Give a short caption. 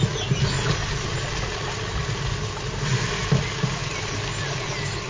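Curry masala sizzling in oil in an electric pressure cooker's inner pot, stirred with a wooden spoon, with short high squeaks now and then. A few sharp knocks against the pot.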